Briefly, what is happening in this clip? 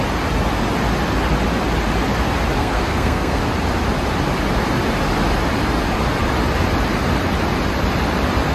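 Fast-flowing floodwater rushing in a steady, loud, unbroken wash of water noise.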